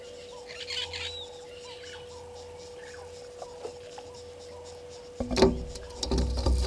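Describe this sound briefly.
African elephant browsing in a bush.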